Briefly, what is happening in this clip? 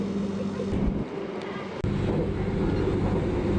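Running noise heard inside a moving passenger train carriage: a steady rumble with a constant low hum.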